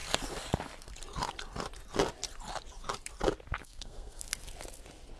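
Close-miked crunching and chewing of powdery shaved ice topped with matcha powder, a dense run of sharp, irregular crackles as each big mouthful is bitten and chewed.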